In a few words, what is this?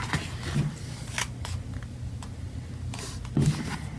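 bowl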